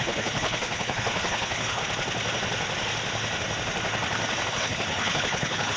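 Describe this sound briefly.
Consolidated PBY Catalina's twin Pratt & Whitney R-1830 Twin Wasp radial engines running at taxi power: a loud, steady rumble of rapid firing pulses as the aircraft taxis.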